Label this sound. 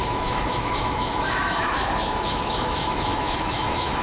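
chirping animal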